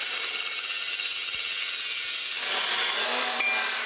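Abrasive chop saw's cut-off wheel grinding through 3-inch steel exhaust tube, a steady loud grinding whine. Near the end the wheel breaks through the pipe and the sound thins to a higher whine.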